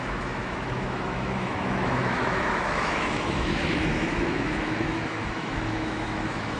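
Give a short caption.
City street traffic: motor vehicles passing with a steady engine hum and road noise.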